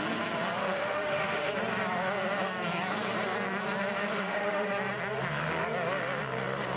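A pack of MX2 motocross bikes racing through a turn, many engines overlapping and revving up and down as the riders work the throttle.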